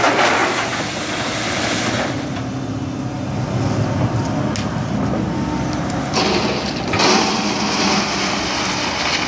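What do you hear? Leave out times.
SANY crawler excavator's diesel engine running steadily while it scoops crushed-stone ballast and dumps it into a tipper truck's steel body.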